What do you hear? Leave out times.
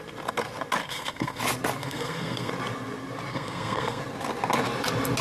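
A cardboard figure box handled and opened by hand, with scattered sharp taps and clicks from the flaps and contents.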